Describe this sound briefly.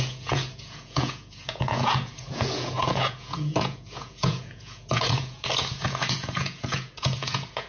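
Metal spoon stirring and scraping a gritty brown-sugar scrub in a bowl: quick, irregular scrapes and clinks.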